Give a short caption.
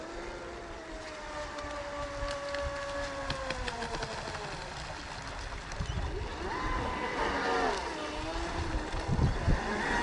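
Whine of a radio-controlled scale race boat's brushless electric motor (TP 4050, 1700kv, on a 4S battery) running at speed.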